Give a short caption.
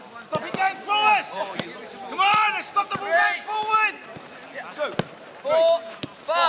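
A football being kicked in a quick passing drill.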